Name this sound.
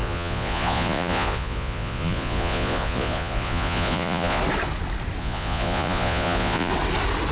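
lake waves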